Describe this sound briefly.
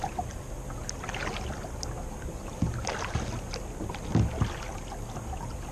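Kayak paddle strokes in calm creek water: irregular splashes and drips with water lapping at the plastic hull.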